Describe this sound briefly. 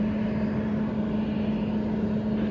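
Jet engines of a Boeing 777 freighter taxiing close by at idle thrust: a steady rush of noise with a constant low hum.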